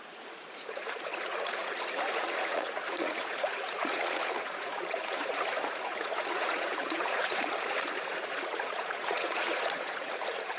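A small forest brook, Big Brook, running and babbling over stones in a steady rush of water; fainter at first, then louder from about half a second in.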